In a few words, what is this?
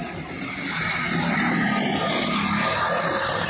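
go-kart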